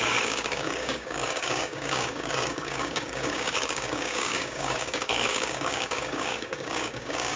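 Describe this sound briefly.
Electric hand mixer running steadily, its beaters whipping heavy cream in a stainless steel bowl, with frequent clicks and scrapes as the beaters knock against the side of the bowl.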